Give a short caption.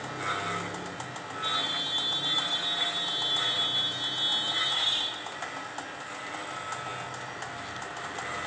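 Corded electric dog clipper running with a steady buzz as it shaves through a St. Bernard's long coat.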